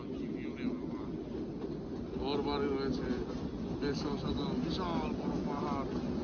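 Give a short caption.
Kalka–Shimla narrow-gauge toy train running, a steady rumble and rattle heard from beside an open coach window, with people's voices talking over it now and then.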